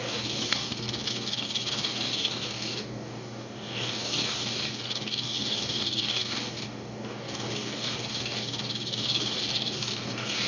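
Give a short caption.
Modified Tomytec Bus Collection model buses running in a line, their tiny drive motors and gears giving a high, hissing whir that cuts out briefly several times, over a steady low hum.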